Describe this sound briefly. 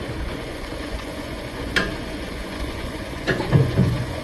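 Purple cabbage and mushrooms sizzling quietly and steadily in a stainless steel sauté pan. A wooden spatula stirring them knocks against the pan a few times.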